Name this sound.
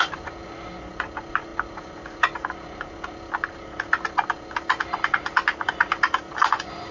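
radio case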